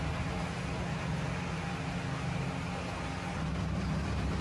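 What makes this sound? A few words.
machine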